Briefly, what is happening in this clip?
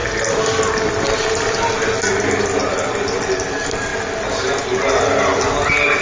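Bathroom tap running a thin stream into a sink, with small irregular splashes and ticks as a cat laps at the stream.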